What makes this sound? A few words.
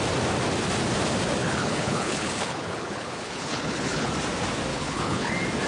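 ocean waves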